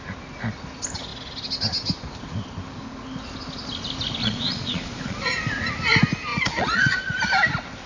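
Horses squealing: a series of high-pitched cries, loudest and most frequent in the second half, with scattered low thuds.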